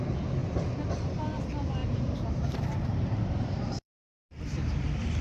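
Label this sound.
traffic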